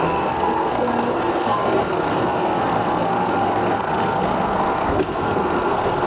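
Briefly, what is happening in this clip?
1997 Orion V transit bus with a Detroit Diesel Series 50 diesel engine, running steadily while under way.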